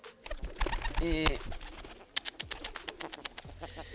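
Domestic pigeon cooing with a rolling 'grok-grok' call about a second in, over a loud low rumble on the microphone. Near the end comes a run of quick wing flaps.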